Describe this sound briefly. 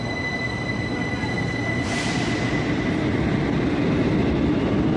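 Metro train running in the station, its electric traction motors whining on steady high tones.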